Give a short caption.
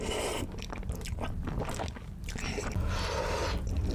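Close-miked ASMR mukbang eating: spicy cold noodles slurped into the mouth in several long, hissing slurps, with wet chewing and smacking clicks in between.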